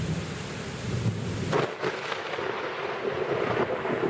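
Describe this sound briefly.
Thunderstorm: heavy rain hissing steadily under low rumbling thunder.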